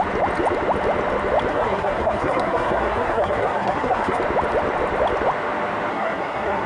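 Water rushing through the pipework and clear tubes of a water-treatment unit, with air bubbles gurgling in a quick run of short rising plops, about four or five a second, that stop near the end.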